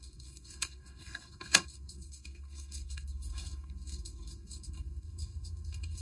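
Tarot cards being handled, with scattered light clicks and taps and one sharp click about one and a half seconds in. A low steady hum comes up from about two and a half seconds in.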